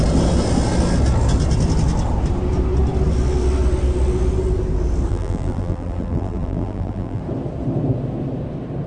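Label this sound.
explosion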